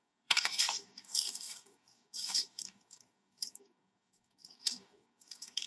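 Costume jewelry clinking and rattling in several short bursts as a heap of metal chains, bangles and beads is sorted by hand.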